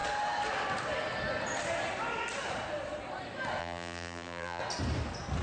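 Basketball dribbled on a hardwood gym floor, with two bounces near the end, over voices chattering in the gym and a few brief sneaker squeaks.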